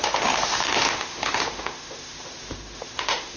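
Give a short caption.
Paper gift bag crinkling and rustling as a cat inside it scrambles and the bag tips onto its side.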